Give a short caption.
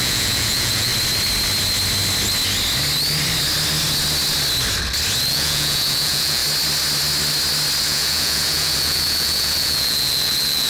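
Small quadcopter drone's electric motors and propellers whining steadily at a high pitch, heard through the drone's own onboard camera.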